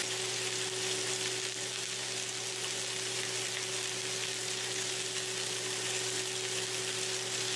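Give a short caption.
Pork spare ribs searing in hot oil in a skillet.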